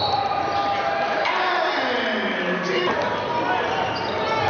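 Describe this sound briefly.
Live basketball game sound in a large gym: a ball dribbling and bouncing on the hardwood, sneakers squeaking in short chirps, and players' and spectators' voices calling out, all echoing in the hall.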